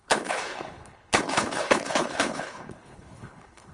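Semi-automatic AR-style rifle firing: one shot, then about a second later a rapid string of about five shots. Each shot echoes and fades over most of a second.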